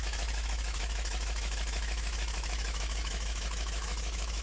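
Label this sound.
boat engine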